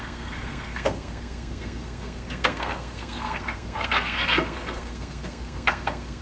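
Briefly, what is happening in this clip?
Sheets of paper rustling as they are handled and fed into an inkjet printer's rear paper tray.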